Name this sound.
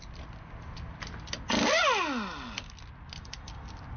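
truck engine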